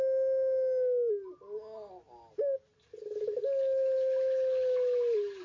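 Caged puter pelung, a Barbary dove, cooing: two long, drawn-out steady coos that each drop in pitch at the end, with a short bubbling coo between them.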